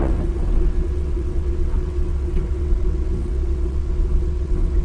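Steady low hum with a constant mid-pitched tone over it, and a faint brief sound just after the start.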